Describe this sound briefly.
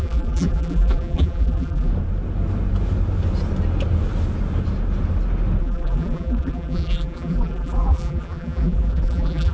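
Car interior noise while driving on a wet city street: a steady low rumble of engine and tyres with scattered light clicks.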